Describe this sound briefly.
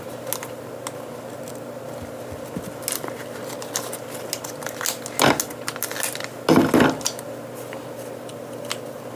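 Kitchen knife slicing a block of tofu and tapping on a cutting board: scattered light clicks and knocks.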